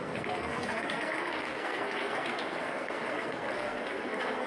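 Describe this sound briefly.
A crowd applauding steadily.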